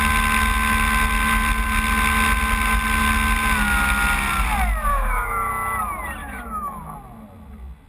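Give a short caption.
Electric motor and propeller of a radio-controlled Cessna 185 floatplane model running with a whine whose pitch steps up and down as the throttle changes while it taxis on the water.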